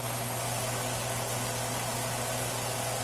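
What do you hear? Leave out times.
Eel pieces frying in a cast-iron skillet: a steady sizzle over a steady low hum.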